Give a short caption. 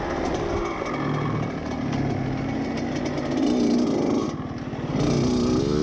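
Dirt bike engine heard from on board while riding a motocross track, its pitch climbing and falling over and over as the throttle is opened and closed.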